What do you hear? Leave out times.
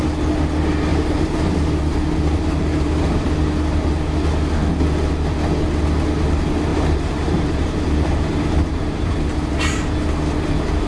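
Running sound inside a JR Central 313 series electric train: a steady low rumble of wheels and running gear on the rails.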